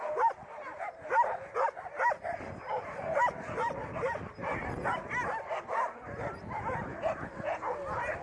America del Nord - Sledding dogs
YT, Canada, 28 February